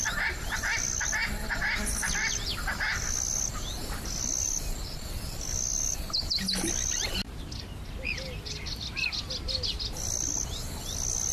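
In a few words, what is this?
birds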